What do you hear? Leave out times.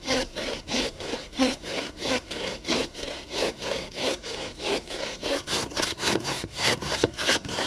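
Wooden-framed bow saw cutting through a fallen conifer trunk in fast, steady back-and-forth strokes.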